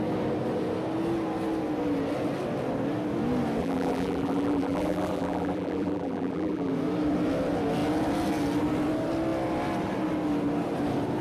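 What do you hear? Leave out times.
A pack of 305 Racesaver sprint cars racing, their small-block V8 engines loud and continuous, rising and falling in pitch again and again as they lap.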